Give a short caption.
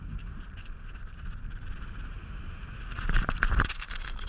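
Wind rushing over the microphone of a paraglider pilot's camera during an in-flight SIV manoeuvre.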